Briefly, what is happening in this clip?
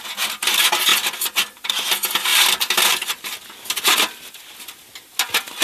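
Thin metal panels of a folding wood-burning camp stove clinking and rattling as they are slotted together.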